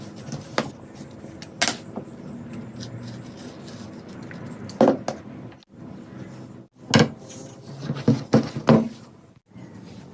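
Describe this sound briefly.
Handling of grey PVC pipe pieces and a wooden stock on a tabletop.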